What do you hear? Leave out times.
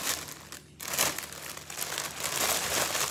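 Plastic packaging crinkling and rustling as clothing is handled and pulled out of a cardboard shipping box. It comes in uneven bouts.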